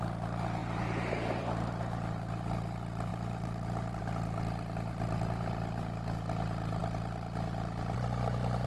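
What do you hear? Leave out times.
Porsche 996 Turbo's twin-turbo 3.6-litre flat-six idling steadily through an AWE Tuning aftermarket exhaust.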